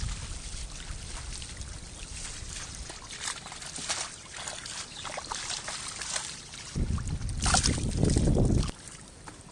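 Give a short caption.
Shallow muddy pond water splashing and sloshing, with scattered small splashes, as crowded catfish thrash and men wade and scoop them with hand nets.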